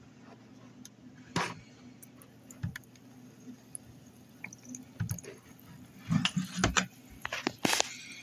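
White vinegar poured into a small plastic measuring cup over a corroded battery contact, with a splash and trickle clustered about five and a half to seven and a half seconds in. A few scattered clicks and knocks of the cup being handled come before it.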